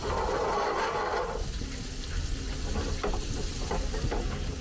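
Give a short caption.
Chunks of food frying in a nonstick frying pan on a portable gas stove, sizzling as the pan is stirred and tossed, with short scraping rattles and clicks.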